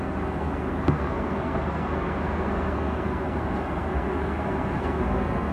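Steady cabin noise inside a Boeing 737-800 at cruise altitude: the even rumble of the jet engines and airflow, with one brief click a little under a second in.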